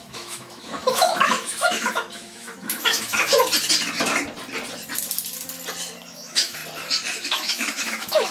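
A pug playing tug and then scampering about on a wooden floor, its dog noises and movements coming in short, uneven bouts.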